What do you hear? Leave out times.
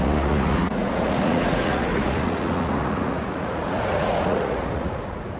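Road traffic passing close by.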